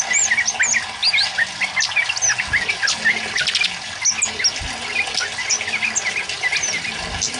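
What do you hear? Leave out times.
Kemade songbird singing energetically: a continuous, rapid stream of short high chirps and twittering calls, with louder quick runs of notes now and then.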